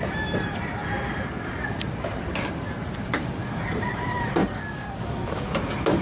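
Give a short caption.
Chickens clucking and crowing, short pitched calls over a steady yard background.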